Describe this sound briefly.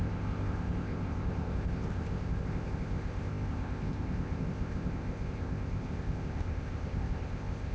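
Car driving at road speed, heard from inside the cabin: a steady low rumble of tyres and engine, with a few brief low thumps.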